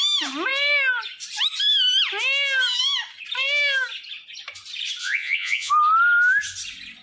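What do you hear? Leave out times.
Indian ringneck parakeet calling: short rising whistles and long runs of arched, repeated squawks.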